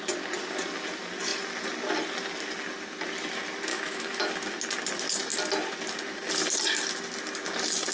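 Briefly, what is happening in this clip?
Malpua batter deep-frying in hot oil in a kadai.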